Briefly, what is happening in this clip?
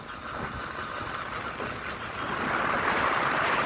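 Wind rushing over the microphone, with motorbike road noise, while riding along a road.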